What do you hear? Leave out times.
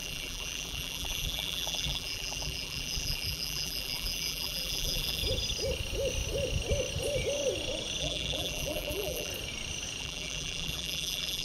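Night-time outdoor ambience.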